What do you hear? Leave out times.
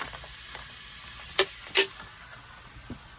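Ginger ale poured from a can into a plastic cup, with a faint fizzing hiss from the carbonation.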